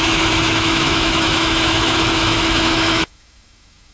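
JBC hot air rework gun blowing steadily, an even rushing hiss with a low steady hum, while reflowing the solder pads for an ASIC chip; the airflow noise cuts off abruptly near the end.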